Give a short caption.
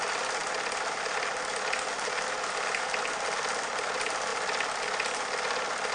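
Steady mechanical whirr of a Super 8 film projector running, with a fine rapid clatter from the film transport and a constant hum.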